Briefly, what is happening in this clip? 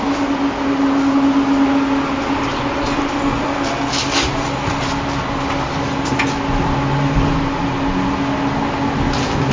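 Tram standing with a steady electrical hum and a few light clicks.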